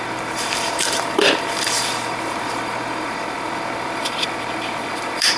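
A SOG SOGzilla GSP-01 lockback folding knife being handled: a knock as it is lifted off a wooden tabletop, then near the end one sharp click as the stainless blade is swung open and the lockback snaps into place.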